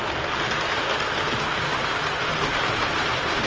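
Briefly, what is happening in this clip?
HO scale model train running along the track.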